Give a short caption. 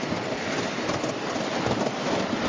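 Miniature steam railway train running, heard from aboard: steady running noise with a continuous fine clatter of small wheels on the track.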